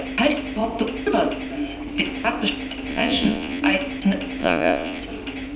berlin, friedelstraße: das büro - the city, the country & me: television interference
television interference while watching tv. the next day the newspaper reported that the central clock system of the public television station was broken. for more than 30 minutes the problem could not be solved.
the city, the country & me: february 13, 2015